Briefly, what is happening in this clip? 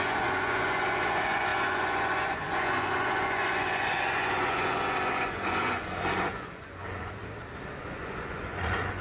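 Tatra 813 trial truck's diesel engine working hard on a steep off-road section.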